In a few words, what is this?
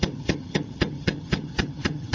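hammer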